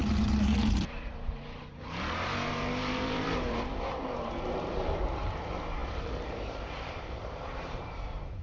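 Formula Offroad racing buggy engine running hard at high revs, cut off abruptly about half a second in. Then another buggy's engine revs up with a rising pitch and holds at full throttle over the hiss of water spray as it skims across water.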